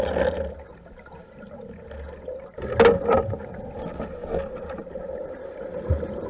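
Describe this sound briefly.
Muffled underwater water noise picked up through a speargun-mounted camera's waterproof housing, with irregular knocks and bumps as the diver swims with a speared striped bass.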